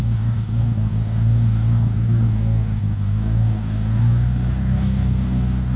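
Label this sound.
car engine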